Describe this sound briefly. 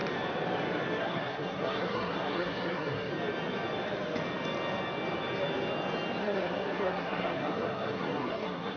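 Large-scale model train, a tank locomotive hauling loaded coal wagons, running past on the layout's track.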